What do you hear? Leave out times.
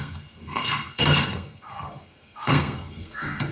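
Metal potato masher mashing boiled potatoes in a non-stick pot.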